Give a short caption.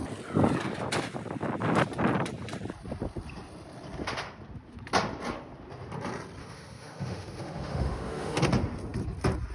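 Skateboard wheels rolling on concrete, with repeated sharp clacks and knocks as the board's tail pops and the board lands during flip tricks.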